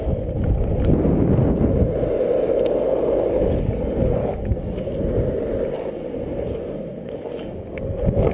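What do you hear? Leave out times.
Loaded Dancer longboard's wheels rolling on asphalt: a steady rumble that swells and eases, with a few sharp clicks here and there.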